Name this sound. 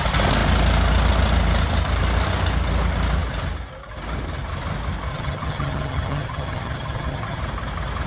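aircraft engine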